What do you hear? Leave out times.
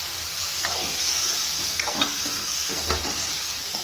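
Onion-tomato masala sizzling in hot oil in a metal kadhai as milk is poured in.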